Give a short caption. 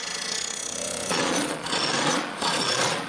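Wood lathe running with a steady hum while a turning gouge cuts into the spinning square blank for a chair leg, roughing it round. The cutting comes in two spells of loud, rasping bursts.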